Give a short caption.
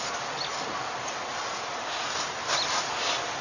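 Steady outdoor hiss with a few brief high chirps and several light clicks scattered through it.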